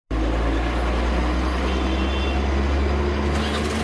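A motor vehicle engine running steadily nearby: a constant low rumble under street hiss, cutting in just after the start.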